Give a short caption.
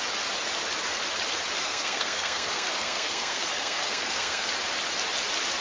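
Heavy downpour: rain falling steadily on a wet cobbled street and roofs, an even hiss with scattered drop ticks.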